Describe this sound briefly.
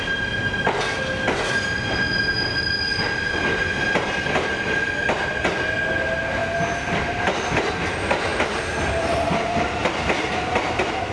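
JR East E129-series electric train pulling out and gathering speed.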